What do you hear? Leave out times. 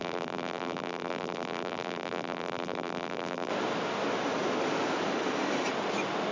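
Utility knife blade drawn along a metal ruler, scoring through a paper template in a steady scratching.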